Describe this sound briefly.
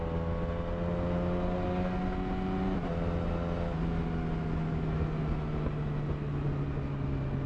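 Sport motorcycle with a loud exhaust pulling through the gears in traffic.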